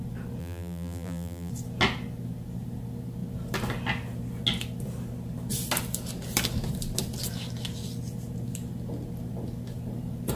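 Scattered small clicks, ticks and rustles of hands working washi tape onto a paper planner page on a wooden desk, the sharpest about two seconds in and a cluster in the middle, over a faint steady low hum.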